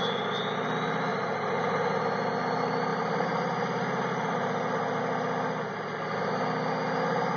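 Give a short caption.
Diesel pickup engine running on a chassis dyno during a nitrous run: a steady drone with a high whine that rises and falls several times.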